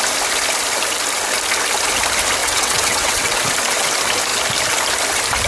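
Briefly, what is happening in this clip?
Water from two 1100-gallon pumps rushing steadily down a 6-inch aluminium highbanker sluice over its mats and splashing into the tub below, with three brief louder moments along the way.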